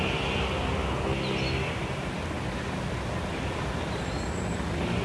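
Outdoor ambience: a steady low rumble with a faint droning hum under it, and a couple of faint high chirps.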